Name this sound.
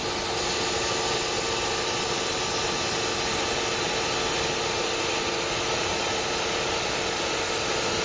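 miter saw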